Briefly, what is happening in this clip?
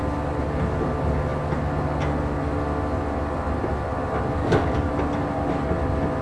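Running sound of a JNR 115 series electric train heard from inside the motor car: MT54 traction motors and gears (ratio 17:82) humming steadily under the floor at an even speed, with rumble from the wheels on the rails.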